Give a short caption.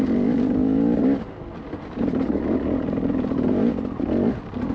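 Off-road motorcycle engine running under load.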